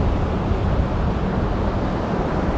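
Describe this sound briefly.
Sea waves breaking and washing up a beach.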